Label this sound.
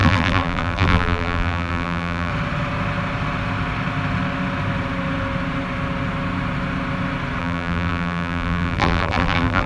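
garbage truck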